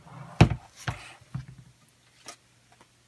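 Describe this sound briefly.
A few knocks and rustles from hands handling a fabric-covered rolling craft tote and its snap-on spinner wheels.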